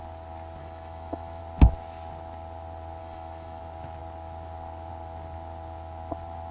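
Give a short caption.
Steady electrical mains hum from the recording or sound system.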